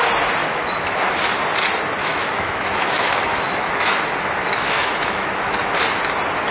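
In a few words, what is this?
clicks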